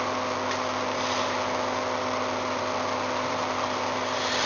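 Steady background hum with a few constant tones over faint hiss, like a fan or mains hum.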